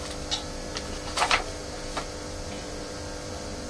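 A few faint, irregularly spaced ticks and clicks over a steady low hum, the strongest about one and a half seconds in.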